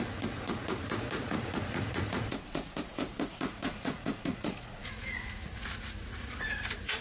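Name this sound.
rubber mallet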